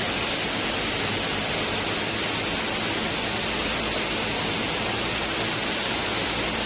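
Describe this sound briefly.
Steady, loud rushing noise of a ceiling-tile roller coating line running, its conveyor rollers, motors and fans blending into one even roar with a faint low hum underneath.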